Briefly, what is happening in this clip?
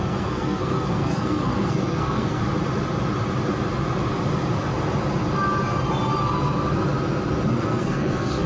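Yurikamome rubber-tyred automated guideway train running along its elevated guideway as it pulls away from a station, heard from inside the front of the car.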